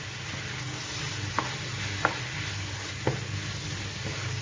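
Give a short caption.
Minced meat sizzling as it fries in a non-stick frying pan while a spatula stirs and breaks it up, with a few knocks of the spatula against the pan.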